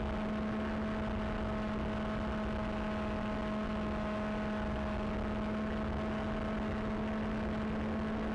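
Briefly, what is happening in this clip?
The AXN Floater Jet's electric motor and propeller, heard from on board.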